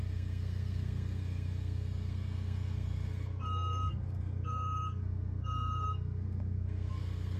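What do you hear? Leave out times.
Scissor lift lowering its platform with a hiss, over a steady low engine hum.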